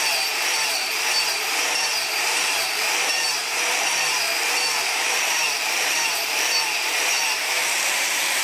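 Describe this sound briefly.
Hand-held angle grinder with a sanding disc running continuously against red hardwood, a steady motor whine that wavers in pitch as the disc is pressed into and eased off the curved surface, over the scratch of abrasive grinding down the wood.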